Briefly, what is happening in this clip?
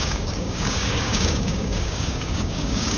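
Wind buffeting the microphone in a steady low rumble.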